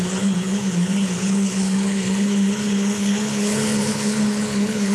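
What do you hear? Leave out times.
Turbocharged diesel pickup truck engine held at high revs under full load while pulling a weight-transfer sled, a loud steady drone that wavers slightly in pitch.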